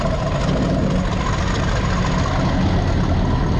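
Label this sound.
diesel locomotive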